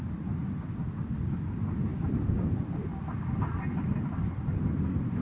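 Steam-hauled train running past with a steady low rumble, faint rattling joining in about halfway through.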